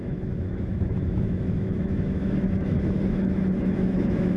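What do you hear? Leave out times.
Honda CBR600RR inline-four engine running at steady cruising revs, with wind and road rumble over the helmet camera.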